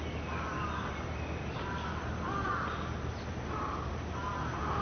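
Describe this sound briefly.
Birds calling over and over, short calls following one another in runs, over a steady low hum, with a few sharp clicks.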